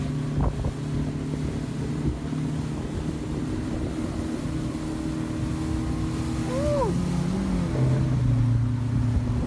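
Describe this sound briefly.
Speedboat engine running steadily under way.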